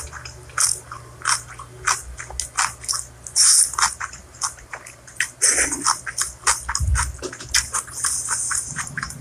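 Close-miked chewing and biting of spicy noodles and kimchi cabbage: wet mouth smacks and crunchy clicks coming several times a second.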